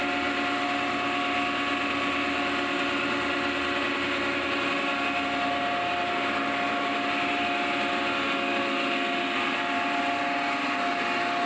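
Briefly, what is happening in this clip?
Red chilli powder grinding plant running: the grinder, blower and cyclone machinery make a loud, steady mechanical drone with several steady hum tones as dried chillies are fed through.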